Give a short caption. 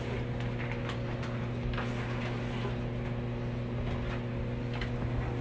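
Steady low hum of a top-load washer and dryer running.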